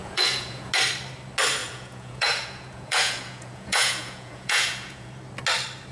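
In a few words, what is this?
machete chopping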